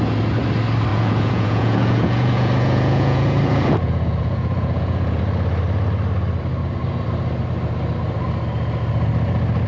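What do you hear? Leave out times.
Ducati Scrambler's air-cooled L-twin engine running as the motorcycle is ridden, its pitch rising and falling with the throttle.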